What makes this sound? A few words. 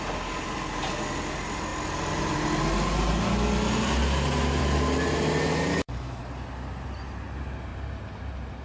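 garbage truck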